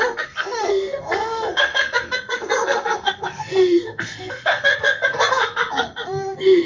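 A woman and a baby laughing together in repeated bursts.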